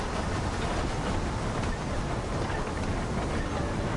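Model railway goods train rolling past on the layout: a steady rumble of wagon wheels on the track.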